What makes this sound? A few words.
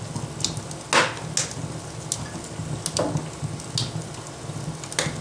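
wood fire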